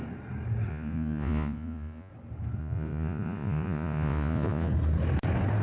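Cable car gondola riding along its cable, heard inside the cabin as a steady low rumble. It grows louder in the second half, with a few sharp clacks as the cabin passes a support tower.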